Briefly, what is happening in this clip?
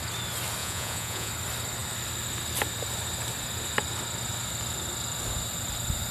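Insects in the grass, crickets by the sound of it, trilling steadily at a high pitch, with a few faint clicks.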